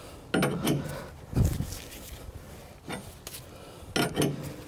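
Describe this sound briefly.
Steel combination wrench working the forcing screw of a gimbal bearing puller in a MerCruiser Bravo III gimbal housing.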